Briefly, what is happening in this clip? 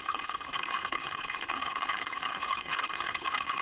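Rain falling on an outdoor nest camera and nest.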